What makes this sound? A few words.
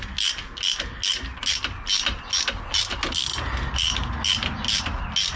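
ratchet wrench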